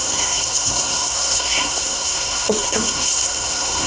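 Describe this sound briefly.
Batter-coated eggplant slices deep-frying in hot ghee in an aluminium karahi: a steady sizzle, with clicks and scrapes from a slotted metal spoon as the slices are turned.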